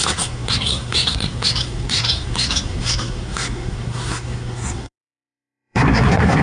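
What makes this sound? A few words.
dog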